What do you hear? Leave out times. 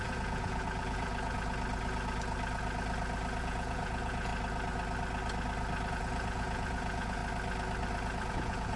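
RK 37 compact tractor's diesel engine running steadily, heard from the operator's position, as the tractor moves slowly forward.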